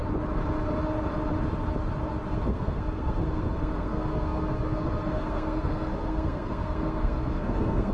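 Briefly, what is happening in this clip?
Steady rush of wind and road noise while riding a RadRunner e-bike, with a whine from its rear geared hub motor that rises in pitch a couple of times as the bike speeds up.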